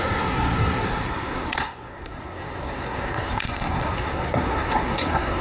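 A steady outdoor noise haze broken by one sharp crack about one and a half seconds in, followed by a few lighter clicks and snaps.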